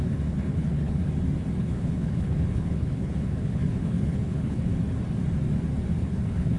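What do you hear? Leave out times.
Air conditioner running with a steady, unchanging low rumble.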